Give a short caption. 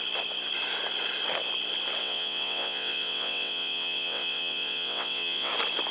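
Steady chorus of insects, an even high-pitched trill that never breaks, with faint scattered rustles and clicks under it.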